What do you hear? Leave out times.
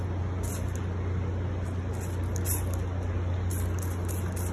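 A steady, loud low rumble with an even hiss over it, unchanging throughout.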